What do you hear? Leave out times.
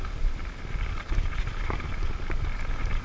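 Mountain bike rolling over a dirt singletrack, heard from a helmet-mounted camera: a steady low rumble of wind on the microphone and tyres on dirt, with scattered knocks and rattles from the bike over bumps.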